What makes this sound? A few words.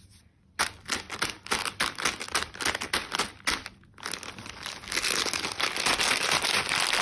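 candy wrapper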